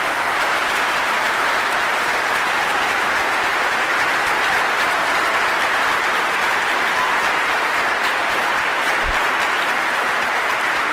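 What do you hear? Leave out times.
Loud, sustained applause from a large audience clapping.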